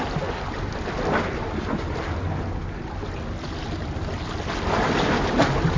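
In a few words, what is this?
waves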